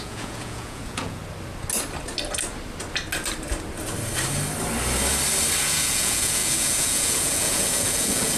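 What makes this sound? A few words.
steam wand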